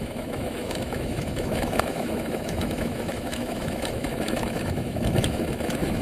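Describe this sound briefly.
Ibis mountain bike rolling down a dry dirt singletrack: steady rumble of tyres and wind on the microphone, swelling and easing, broken by bursts of sharp rattling clicks from the bike over bumps.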